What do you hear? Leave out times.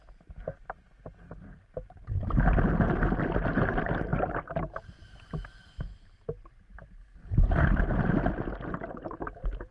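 Scuba regulator breathing heard underwater: a hiss on each inhale.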